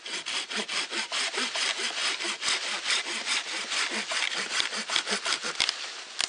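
Fiskars hand saw cutting through a dead birch log in quick, even back-and-forth strokes, several a second, with a short pause near the end.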